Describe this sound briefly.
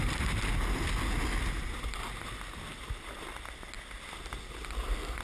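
Snowboard sliding and scraping over packed snow on a downhill run, with wind rumbling on the microphone.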